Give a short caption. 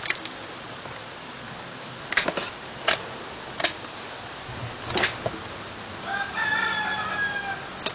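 Sharp knocks and clicks as a grass carp is cut and handled in a stainless-steel sink.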